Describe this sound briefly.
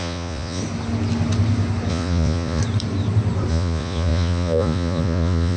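Outdoor background: a steady low rumble with a held hum, and faint, scattered bird chirps.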